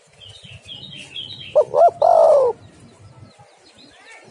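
Spotted dove calling once, about two seconds in: two short notes followed by a longer, falling coo. Small birds chirp faintly in the background.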